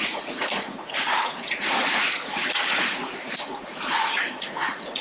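Soft chewing and mouth sounds of someone eating steak, with a few sharp, light clicks of a knife and fork against the plate.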